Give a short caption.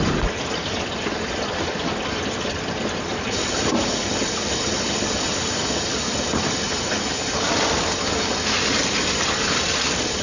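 Water running at a kitchen sink during a leak test of its freshly re-plumbed drain.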